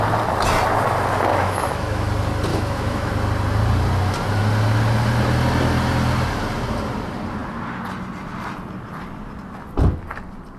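2019 Jeep Cherokee KL's 2.0-litre turbocharged four-cylinder running without a muffler at low revs as the vehicle rolls slowly. Its steady note dies away about two-thirds of the way through, and a single sharp thump comes near the end.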